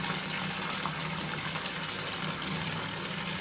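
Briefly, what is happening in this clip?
Steady rush of running water in a bathroom, with a low hum underneath.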